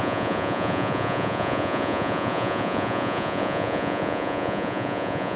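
Monarch 20-CM heavy-pattern engine lathe running under its 20 hp main drive motor, a steady mechanical hum. About three and a half seconds in, a steady whine joins the hum.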